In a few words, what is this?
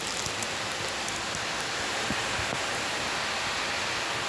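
rain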